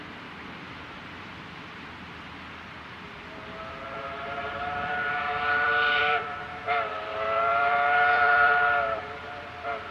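Steam whistle of Baldwin 2-6-2 locomotive No.12, a chime whistle sounding several notes together, starting about three and a half seconds in. Long blasts with short toots between them, the last still sounding at the end.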